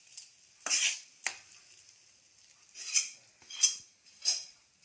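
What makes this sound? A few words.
spatula scraping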